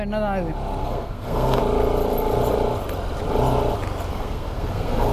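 Bajaj Pulsar RS200's single-cylinder engine running at low revs, the note rising and falling a little, as the motorcycle crawls over a rocky dirt trail.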